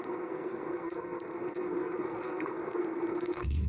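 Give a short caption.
Plastic gashapon capsule being handled and unwrapped: its plastic film crinkling and tearing.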